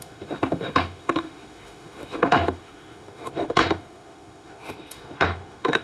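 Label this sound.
measuring tools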